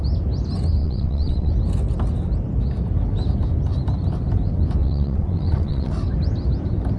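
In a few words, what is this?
birds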